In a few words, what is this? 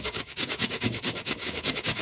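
grater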